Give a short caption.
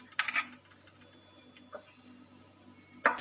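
Handling sounds from coating mackerel in tapioca flour: a few short crinkling rustles from the plastic flour bag as it is lifted and tipped over the plate, and light scrapes and dabs of fish and utensil on the plate.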